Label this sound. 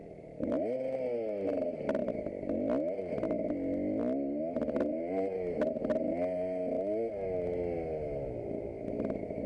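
dirt bike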